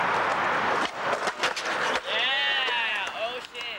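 Skateboard noise: a steady scraping hiss for about the first second, then a few sharp clacks of the board. After that a person gives a long yell that rises and falls in pitch.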